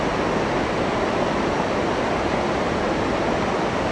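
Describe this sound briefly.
Steady, even rushing noise of water, with no separate sounds standing out.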